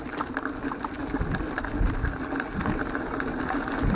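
Mountain bike rolling along a dirt trail covered in leaves: a steady tyre rumble with scattered short rattles and clicks from the bike, and a few low bumps.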